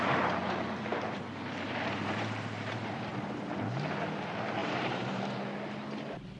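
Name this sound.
van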